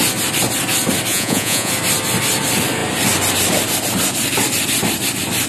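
A brush scrubbing wet, stone-textured floor tiles with fast, even back-and-forth strokes, several a second, working solvent-soaked dried paint drips loose.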